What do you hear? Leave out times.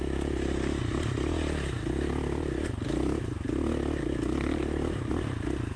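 2019 KTM 450 dirt bike's single-cylinder four-stroke engine running at trail speed.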